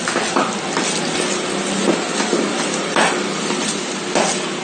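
A spoon stirring and mashing food colouring into soft custard-semolina dough in a bowl, with a few light knocks of the spoon against the bowl.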